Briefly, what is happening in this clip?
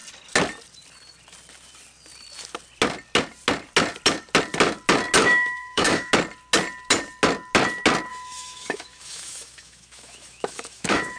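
Steel cleavers chopping lemongrass stalks on wooden chopping boards.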